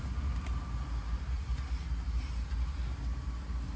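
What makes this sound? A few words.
vacuum cleaner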